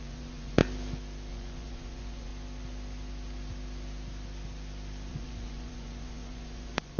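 Steady electrical mains hum with a faint hiss. One sharp click comes about half a second in, and a quick cluster of two or three clicks comes near the end.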